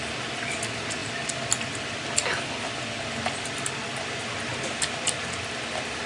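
A person eating crispy fried duck close to the microphone: scattered sharp clicks and smacks of chewing at irregular moments, over a faint steady hiss.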